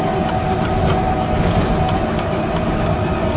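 Amusement-ride vehicle running: a steady low rumble with a thin whine that sags slightly in pitch near the end, and scattered light clicks.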